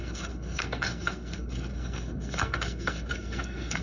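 Tarot cards being shuffled by hand, faint, with a few soft card snaps about a second in and again at about two and a half seconds in.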